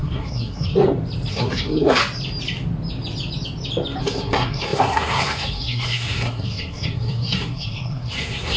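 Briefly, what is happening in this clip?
Small birds chirping rapidly and almost without pause, over the splashing and sloshing of water in tubs as clothes are washed by hand.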